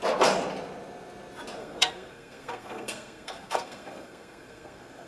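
Handling noise of igniter wires being plugged back onto a gas grill's igniter module: a scraping rustle of wire against the stainless steel tray, then small clicks, with one sharp click about two seconds in.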